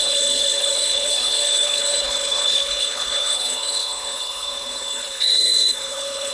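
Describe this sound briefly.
RC ERA C190 micro helicopter's electric motors and rotors whining steadily as it hovers.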